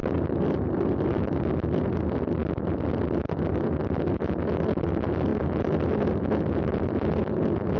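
Steady wind rumble buffeting the microphone of a camera carried on a moving mountain bike, loud and unbroken.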